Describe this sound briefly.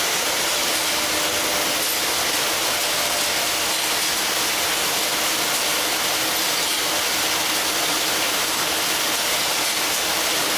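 Facial tissue production line machinery running: a steady, even machine noise with a faint constant hum and occasional light ticks.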